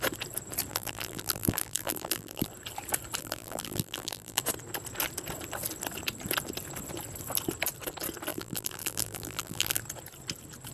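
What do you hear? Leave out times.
Close-miked hand-eating sounds: chewing, and curry-soaked rice and whole chicken being squished and torn apart by hand. It makes a dense, irregular run of small clicks and smacks.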